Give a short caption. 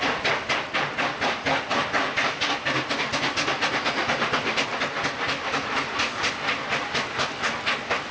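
Steam locomotive passing close with a train of passenger cars, a fast, even rhythm of beats over a steady hiss.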